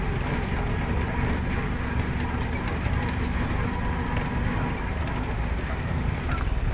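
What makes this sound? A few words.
vehicle engine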